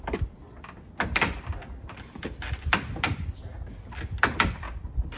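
PVC fence slats and top rail knocking and clicking as the slats are worked by hand into the rail: about a dozen sharp, irregular taps.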